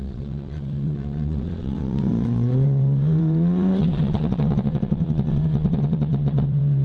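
Seat Leon FR's turbocharged 1.8 TSI four-cylinder with a Milltek decat downpipe and non-resonated catback, heard from inside the cabin: the revs climb, then hold steady for a few seconds while the exhaust crackles and pops rapidly from its Stage 2 pops-and-bangs tune. The revs then drop and the sound cuts off suddenly.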